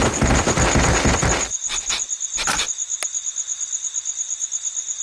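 Quick running footsteps that stop about one and a half seconds in, over a faint, steady, high cricket trill that carries on. A couple of light ticks follow the footsteps.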